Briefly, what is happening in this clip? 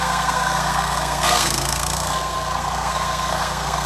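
Vermeer stump grinder's gasoline engine running steadily under load while its cutter wheel grinds into a tree stump.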